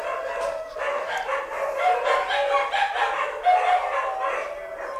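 Dogs howling and whining: long, wavering drawn-out notes overlapping one another, broken by short yelps.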